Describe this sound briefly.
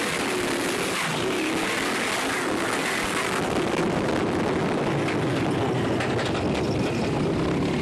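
Twin-turbo V8 of a built sand-dune truck running hard, heard from inside the cab. A steady engine drone sits under a loud rushing noise.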